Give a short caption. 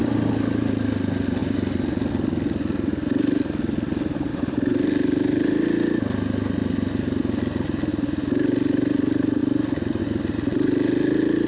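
Dirt bike engine running under constantly changing throttle.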